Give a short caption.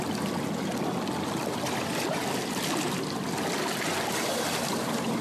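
Water rushing and trickling along a moving boat's side and around a swimming sea lion, over a faint steady low hum, with three brief louder rushes of water noise spread through.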